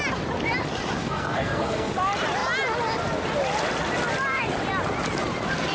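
Wind buffeting the microphone over the wash of shallow sea water, with children's high-pitched calls and laughter breaking in at intervals.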